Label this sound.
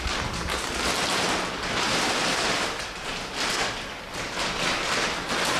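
plastic bag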